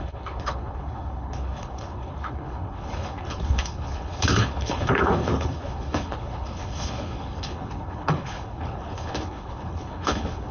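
Heavy canvas boat cover being handled and its fasteners pressed home: light rustling and scattered small clicks, with two louder knocks about four and four and a half seconds in.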